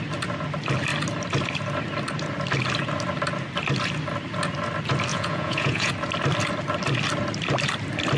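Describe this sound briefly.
Half-inch hydraulic ram pump cycling.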